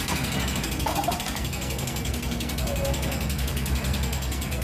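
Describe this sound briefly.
Mountain bike's rear freewheel ticking rapidly as the wheel spins on its own.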